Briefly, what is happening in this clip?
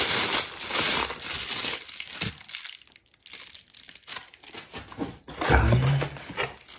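Clear plastic packaging bags crinkling and rustling as small parts are unwrapped by hand.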